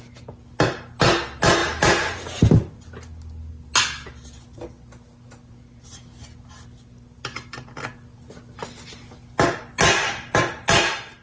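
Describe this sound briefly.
Small hammer tapping a thin driver rod to push retaining clips onto the studs of a metal parking-light housing. The taps come in short bunches of sharp metal strikes.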